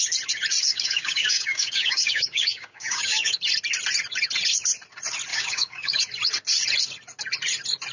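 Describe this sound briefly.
Budgerigars chattering and warbling continuously in a cage, a dense run of short, high chirps and squawks with a couple of brief pauses.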